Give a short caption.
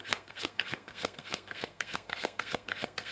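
A tarot deck being shuffled by hand.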